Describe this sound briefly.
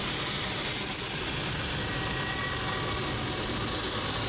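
Freight train of covered hopper cars rolling through a grade crossing: a steady rumble and clatter of steel wheels on rail, heard from inside a car.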